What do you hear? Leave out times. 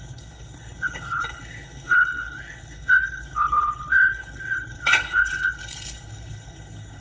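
A person whistling a slow tune in short held notes.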